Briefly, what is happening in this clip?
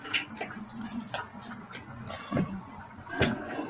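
Small items and packaging being handled: scattered light clicks and taps at an irregular pace.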